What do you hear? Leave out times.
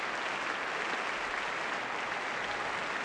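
Large concert audience applauding, a dense, steady clapping that neither builds nor fades.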